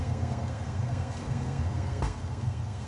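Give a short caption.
Steady low mechanical hum and rumble of kitchen machinery, with a few brief clicks from the pan being handled on the stove grate.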